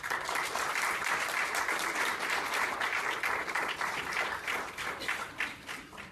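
Audience applauding, many hands clapping together; it starts suddenly and thins out near the end.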